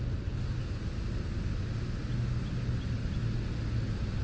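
A steady low mechanical hum over even outdoor background noise.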